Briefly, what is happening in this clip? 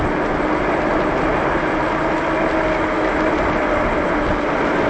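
Wind rush and road noise from riding an electric bike along a paved street.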